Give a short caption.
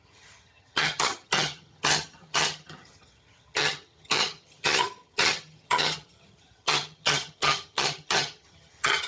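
Hammer blows tapping around the heavy drum-brake backing plate of a Chevy 14-bolt full-float axle to break it loose from the axle flange.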